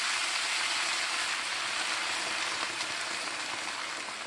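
Chicken broth pouring from a carton into a hot braiser, hissing and sizzling as it hits the pan. The sizzle slowly dies down as the pan cools.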